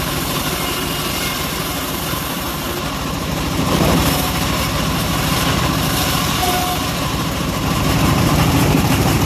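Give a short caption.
Homemade band sawmill running, its band blade ripping old teak into boards; the cutting noise swells and eases several times as the wood is fed through.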